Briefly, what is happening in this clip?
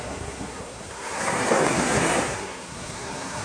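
Sea surf.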